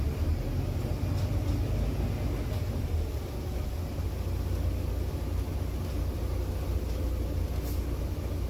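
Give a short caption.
Volvo B9TL double-decker bus's six-cylinder diesel engine driving, heard from inside the passenger saloon: a steady low drone that swells and eases in places as the bus pulls. Occasional sharp clicks and rattles from interior fittings.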